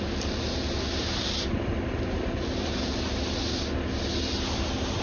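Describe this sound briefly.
Concrete agitator truck's engine running with a steady drone.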